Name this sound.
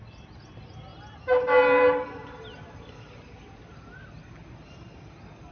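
horn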